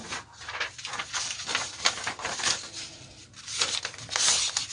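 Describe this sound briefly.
A sheet of scrap paper being pulled out and handled, rustling and crinkling with a quick run of short crackles.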